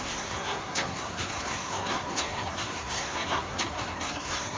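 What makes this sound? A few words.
welding machine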